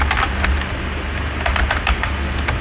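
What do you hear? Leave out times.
Typing on a computer keyboard.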